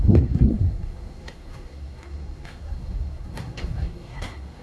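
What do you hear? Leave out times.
A child's inline skates on an outdoor path.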